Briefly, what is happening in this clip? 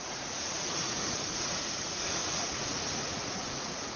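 Ocean surf washing in.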